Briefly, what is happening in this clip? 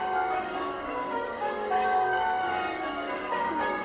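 Bells ringing a shifting sequence of overlapping notes, each tone held and fading into the next.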